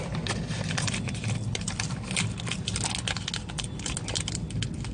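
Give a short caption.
Packaging crinkling and crackling as a foil-lidded dipping sauce cup is peeled open by hand, among the rustle of paper and plastic takeout bags. There is a steady run of small crackles and ticks.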